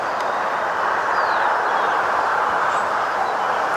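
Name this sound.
outdoor ambience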